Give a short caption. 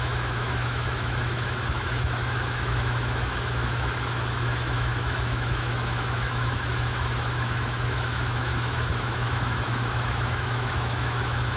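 Steady rushing of water being aerated or fed into a koi holding tub, with a low steady hum underneath.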